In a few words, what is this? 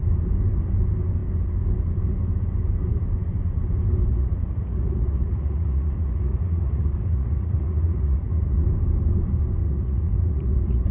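car interior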